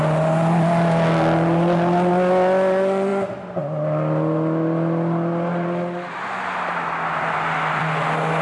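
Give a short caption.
Subaru Impreza rally car's turbocharged flat-four engine pulling hard up through the gears at full throttle, its note climbing and dropping back at each gear change, over and over.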